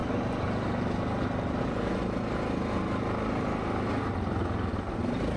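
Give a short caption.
ATV engine running steadily while riding along a dirt trail.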